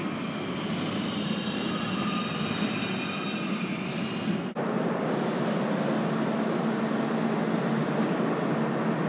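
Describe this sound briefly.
Subway train running on the tracks.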